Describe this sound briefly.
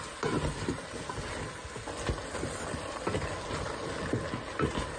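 Wooden spoon stirring chunks of raw vegetables in a stainless steel pot, with irregular knocks and clacks as the spoon and vegetable pieces strike the pot's sides and bottom.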